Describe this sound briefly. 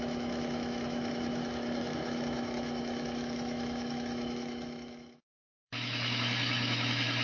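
Sherline benchtop milling machine running steadily.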